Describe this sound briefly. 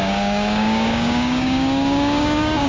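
Sport motorcycle engine heard from on board at track speed, over wind rush.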